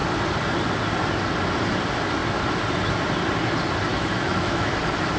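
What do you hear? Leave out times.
Steady rushing of the fast-flowing Mara River, with a few faint high chirps.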